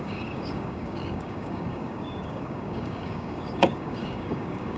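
Steady wash of sea water, with one sharp click about three and a half seconds in and a few fainter ticks.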